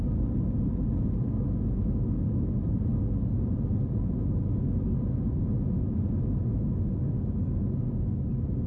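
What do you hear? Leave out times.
Steady, loud low rumble of a jet airliner running, with a thin steady whine on top.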